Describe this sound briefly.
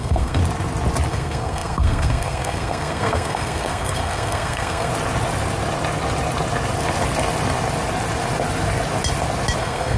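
Minced chicken frying in a nonstick pan with a steady sizzle, stirred with a plastic spatula that knocks and scrapes against the pan now and then.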